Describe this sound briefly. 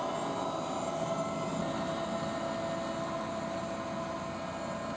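Fendt 826 Vario tractor's six-cylinder diesel engine running under steady load while pulling a spading machine and precision seeder through a field, with a steady whine over the engine.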